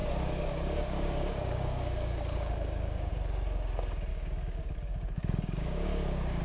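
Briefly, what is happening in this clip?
KTM 390 Adventure's single-cylinder engine running under way, its note rising and falling with the throttle.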